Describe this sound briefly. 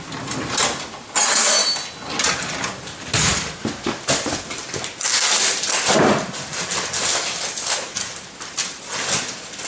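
Kitchen dishes and cutlery being handled as a dog's meal is got ready: irregular knocks and clinks.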